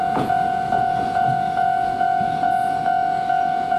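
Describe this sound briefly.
Japanese level-crossing warning bell ringing in a steady, even rhythm.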